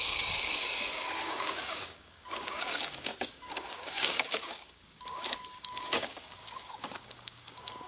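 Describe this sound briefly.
Electric RC scale 4x4 truck's motor and gear drive whining as it drives through snow.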